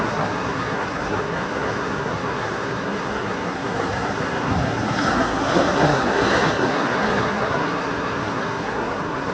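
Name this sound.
ocean waves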